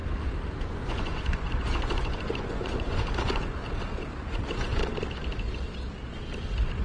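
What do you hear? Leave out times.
City street ambience on a walking camera: wind rumbling on the microphone over the steady noise of traffic.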